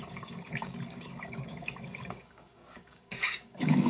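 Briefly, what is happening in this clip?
Water bubbling through the tree percolator of a glass water pipe as vapor is drawn through it.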